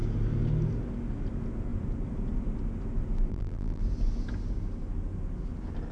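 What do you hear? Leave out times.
Steady low rumble of engine and road noise heard from inside a Land Rover's cabin as it drives along at road speed.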